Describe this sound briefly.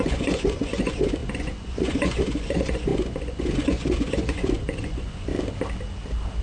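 Metal parts of a model Rider hot air engine being handled and fitted by hand.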